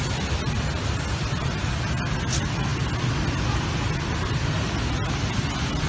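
Steady low rumble of city road traffic, with no single vehicle standing out.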